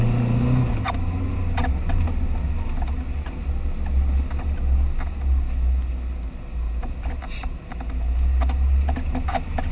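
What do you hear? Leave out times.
Off-road 4x4's engine running under load.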